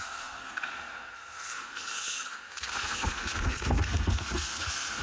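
Ice hockey in play on a rink: skate blades scraping the ice with sticks and puck clattering, getting busier and louder with a low rumble from about two and a half seconds in.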